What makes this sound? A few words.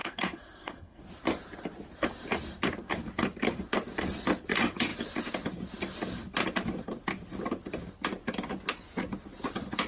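hand tool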